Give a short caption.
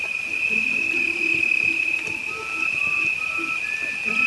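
Steady, unbroken high-pitched trilling of crickets at night.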